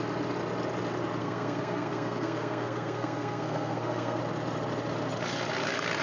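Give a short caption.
Tracked wood chipper running steadily, chewing branches fed in by an excavator grab.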